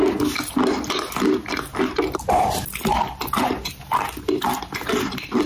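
Close-miked chewing and biting of a chocolate-coated bar: a quick, irregular run of mouth clicks and smacks.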